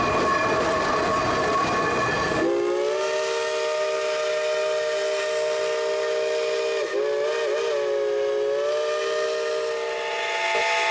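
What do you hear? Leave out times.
Shay geared steam locomotives working past with a dense rumble and hiss.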